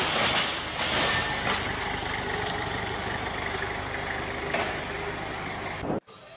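A couple of knocks at the start, then a forklift engine running steadily; the sound cuts off abruptly near the end.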